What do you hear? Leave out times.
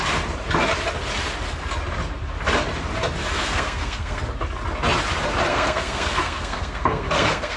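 Pieces of coconut meat for copra shoveled off a truck bed, clattering and rattling irregularly as they pour into a drying bin, over a steady low rumble.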